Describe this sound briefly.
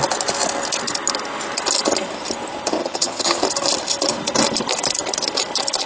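Underwater clicking and crackling from crabs crowding a baited crab trap, their shells and legs knocking against each other and the wire mesh as they feed.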